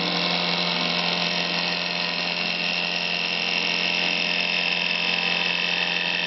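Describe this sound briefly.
Double-axis wood turning lathe running and cutting: a steady motor hum and high whine over the noisy shaving of the cutter against the spinning wooden spindle.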